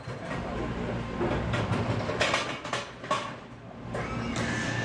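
Toyota electric walkie pallet jack running as it moves a loaded pallet: a steady low motor hum with scattered knocks and rattles, and a high whine that comes in near the end.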